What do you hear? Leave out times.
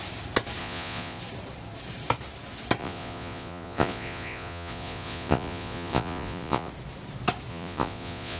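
Butcher's cleaver chopping goat meat and bone on a wooden log block.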